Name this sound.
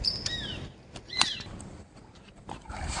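water splash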